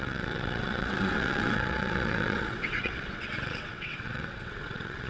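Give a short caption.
Rental go-kart's small petrol engine being driven on a lap. Its pitch rises several times as it accelerates out of corners and drops back between them, with a few sharp knocks from the kart.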